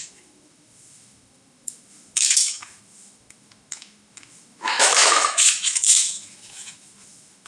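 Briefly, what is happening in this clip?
Small hard-plastic toy pieces handled and set down on a tiled floor: scattered clicks and clatters in short clusters, with quiet gaps between them.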